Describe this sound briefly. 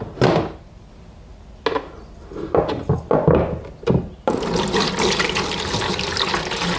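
Water poured from a jug into a plastic tub, splashing over a rusty bayonet as an electrolysis rust-removal bath is filled, in two long pours with a short break between them. Before the pouring there is a string of light clicks and knocks as metal plates and wire are set against the plastic tub.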